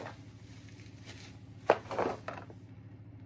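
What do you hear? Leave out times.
Small household items and toys being picked up, sorted and set down.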